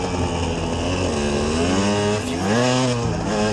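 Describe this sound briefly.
Enduro motorcycle engine revving hard under load on a steep rocky climb, its pitch rising, falling and wavering constantly with the throttle.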